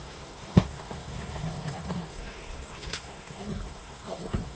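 A steady, high-pitched chorus of insects droning without a break, with a sharp click about a second in and a fainter one about three seconds in.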